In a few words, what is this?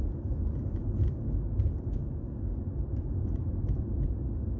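car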